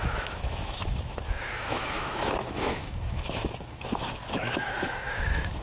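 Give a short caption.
Litter being gathered by hand into a plastic sack: rustling and crinkling plastic and crackling dry grass, with irregular clicks and shuffling steps.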